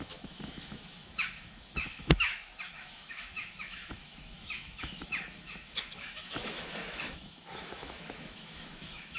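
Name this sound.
monkey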